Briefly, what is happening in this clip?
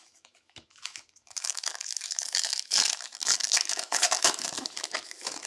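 Foil trading-card pack wrappers crinkling and tearing as they are pulled open by hand, in bursts with a few brief pauses.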